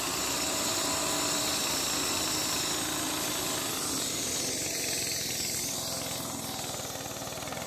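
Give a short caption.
Diesel-engined walk-behind concrete saw running steadily under load as its water-cooled blade cuts into a concrete slab.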